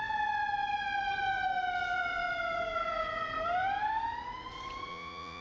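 Emergency siren on a fire department chief's SUV, sounding a slow wail: it falls steadily for about three and a half seconds, then sweeps back up. It gets quieter a little past four seconds in as the SUV pulls away.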